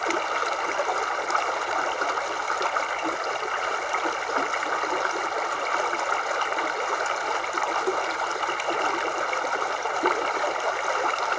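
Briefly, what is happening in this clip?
Shallow river running over stones: a steady sound of flowing water that does not change.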